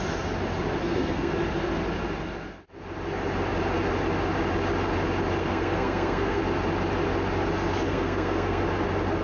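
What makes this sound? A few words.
diesel train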